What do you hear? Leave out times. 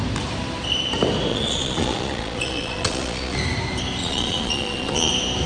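Badminton rally.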